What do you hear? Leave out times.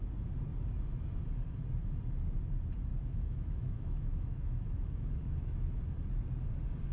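Steady low rumble of engine and road noise heard inside a moving car's cabin.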